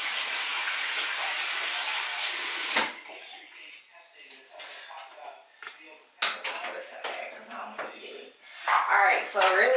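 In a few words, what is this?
water tap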